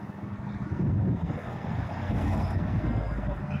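Street traffic going past, a low rumble that swells about a second in and again around three seconds.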